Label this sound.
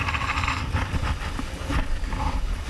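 wind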